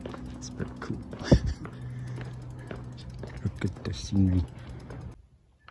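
A bicycle being ridden on a paved trail, with clicking and rattling from the bike over a steady hum and a sharp knock about one and a half seconds in. A short vocal sound comes near the end, and the sound drops almost to silence just before the end.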